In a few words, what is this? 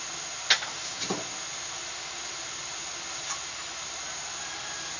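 knocks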